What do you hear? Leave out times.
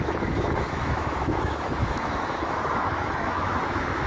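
Wind rushing over the microphone.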